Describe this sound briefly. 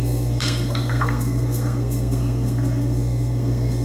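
Hands rubbing garlic powder into a whole raw chicken: quiet squishing and handling.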